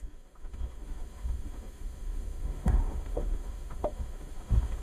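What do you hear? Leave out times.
Wind buffeting the microphone on a bass boat's open front deck, with water lapping at the hull and a few knocks.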